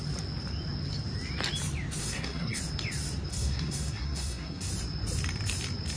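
Aerosol spray-paint can of Krylon Fusion Spanish Moss Green hissing in many short, quick bursts as a camo pattern is dabbed onto a rifle. Under it runs a steady high-pitched insect drone, and a bird gives a run of descending chirps about one and a half seconds in.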